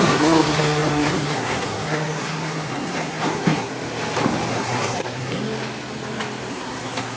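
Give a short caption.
Outboard motors of small water-taxi speedboats running at speed as the boats pass close by.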